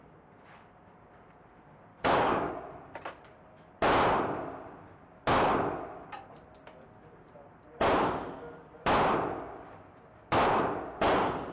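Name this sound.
rifle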